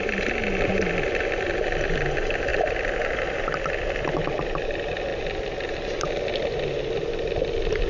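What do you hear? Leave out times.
Muffled underwater sound picked up by a submerged camera: a steady hum with a few faint clicks scattered through it.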